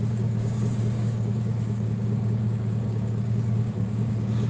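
Vehicle engine idling, a steady low hum that does not change.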